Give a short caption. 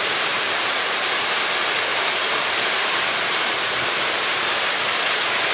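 Waterfall: a steady, even rush of falling water, with no low rumble.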